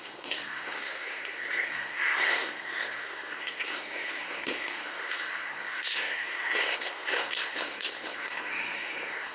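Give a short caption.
Close-up mouth sounds of a man chewing a mouthful of rice and vegetables eaten by hand: many sharp wet clicks and lip smacks, with fingers mixing rice on a steel plate.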